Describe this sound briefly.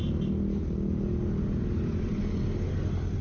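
Street traffic: cars, motorcycles and small vans driving past on a busy road, a loud, steady rumble of engines and tyres.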